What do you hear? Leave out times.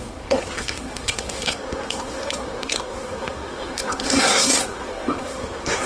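A person chewing and biting food close to the microphone, with scattered short clicks and brief noisy bursts of mouth sounds.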